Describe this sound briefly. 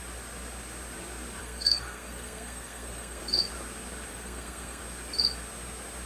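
Insect chirping.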